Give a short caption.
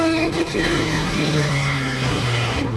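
Porsche 911 GT3 Cup race car's flat-six engine heard from inside the cockpit, in third gear.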